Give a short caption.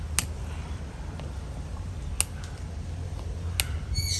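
A cracked tempered-glass phone screen protector clicking under a thumb pressed on its edge.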